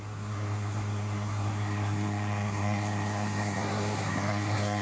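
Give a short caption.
Case Magnum 7240 Pro tractor's six-cylinder diesel engine running steadily under load while pulling a seed drill across a field.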